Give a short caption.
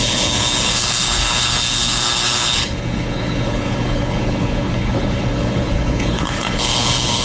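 Electric arc welder buzzing steadily as it welds a crack in an engine oil pan.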